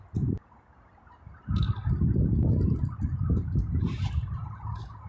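Strong wind buffeting the camera microphone: a brief gust under half a second in, then a long irregular low rumble from about one and a half seconds in that slowly eases off.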